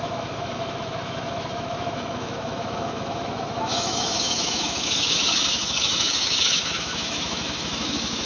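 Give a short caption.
Engine-driven homemade circular sawbench running steadily.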